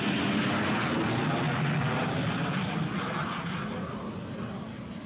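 Jet noise of a T-38 Talon trainer's twin turbojets on its takeoff run. It is a loud, steady rushing sound that fades away over the last couple of seconds as the jet lifts off and moves off.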